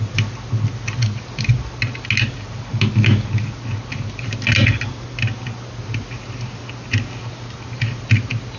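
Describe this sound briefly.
Irregular small clicks and taps of wire ends and a screwdriver being worked into the screw terminals of an amplifier board.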